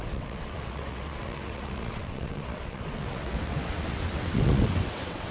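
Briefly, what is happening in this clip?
Wind buffeting a phone microphone over the wash of floodwater.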